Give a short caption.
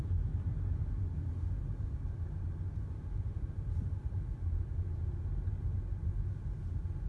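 Steady low rumble of a car's road and engine noise, heard inside the cabin as the car rolls slowly.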